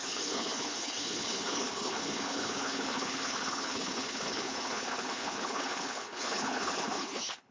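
Cordless drill running at high speed, boring out a hole in a 3D-printed plastic tray to enlarge it, with a steady high motor whine. It eases off briefly about six seconds in, runs again, and stops abruptly near the end.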